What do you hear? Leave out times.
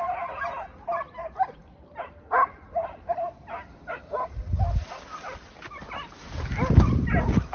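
Segugio Italiano hounds baying.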